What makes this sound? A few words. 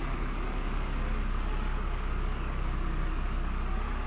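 truck engine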